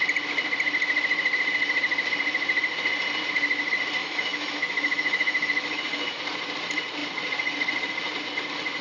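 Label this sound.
metal lathe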